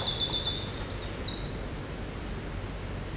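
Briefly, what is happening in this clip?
Winter wren singing.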